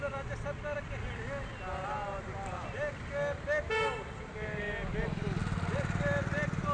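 Several people's voices over a steady low rumble of street traffic, with a vehicle horn tooting briefly about three and a half seconds in.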